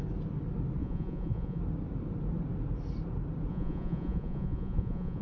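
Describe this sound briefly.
Steady low rumble of tyre and engine noise inside a car's cabin while it drives along an expressway.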